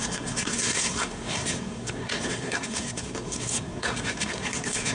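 A deck of large, stiff, not yet broken-in tarot cards being shuffled by hand: quiet rustling and flicking of cards, with a couple of sharper snaps about two and four seconds in.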